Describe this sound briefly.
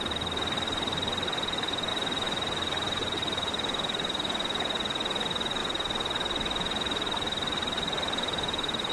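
Night ambience: a steady chorus of calling night animals, with one continuous high trill over a constant hiss and a faint low hum.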